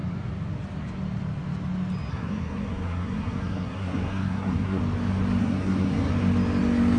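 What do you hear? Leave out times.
Street traffic.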